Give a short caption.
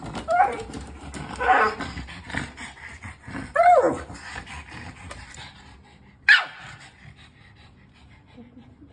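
A pug giving short, high, whining barks, each call falling in pitch.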